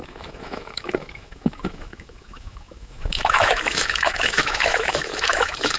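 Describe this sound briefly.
Water sloshing and splashing as a toy sand dump truck is rinsed clean by hand.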